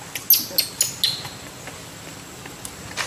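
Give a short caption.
Macaques making short, sharp, high squeaks.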